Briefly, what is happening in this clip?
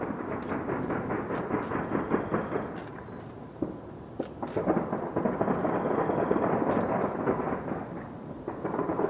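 Distant fireworks display: a continuous rumble of many overlapping bangs and crackles.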